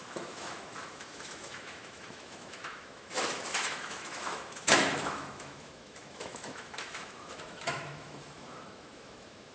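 Scuffing and scraping of a person clambering through a cramped concrete bunker, clothes and camera rubbing against the walls. A rougher scrape comes about three seconds in, and a sharp knock just after is the loudest sound.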